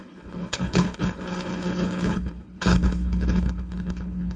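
Ground-loop mains hum from the Philips 406 turntable played through the amplifier and speakers, with scattered clicks and crackles; the hum jumps louder about three seconds in. The owner suspects a grounding fault or crossed audio lines.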